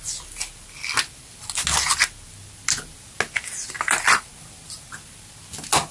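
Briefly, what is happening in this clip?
Slime being peeled out of a clear plastic tub, with soft sticky crackles and a few sharp clicks as the tub is handled.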